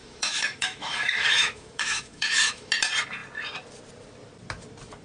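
Metal spoon scraping mashed potato out of a glass bowl and knocking against the glass, a handful of sharp clinks between short scrapes. It goes quiet for about the last second and a half.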